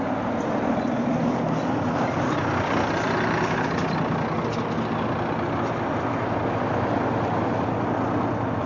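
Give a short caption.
Diesel coach bus engine running as the bus drives up and turns past on a snowy road.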